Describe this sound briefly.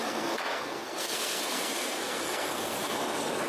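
Hanshin Mukogawa Line commuter train standing at a platform with its equipment running, giving a steady hum and hiss.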